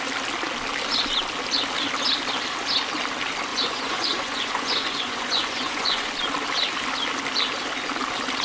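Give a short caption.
Running water trickling steadily.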